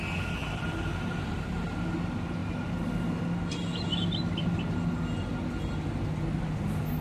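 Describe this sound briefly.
Alstom Citadis 302 tram approaching a stop, running with a steady electric whine.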